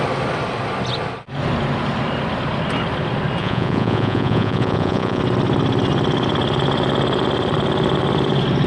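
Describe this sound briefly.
Heavy truck diesel engines running as trucks pull in.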